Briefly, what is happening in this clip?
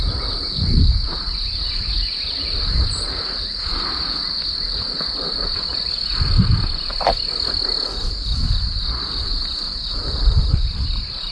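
Crickets or similar insects trilling steadily at a high pitch.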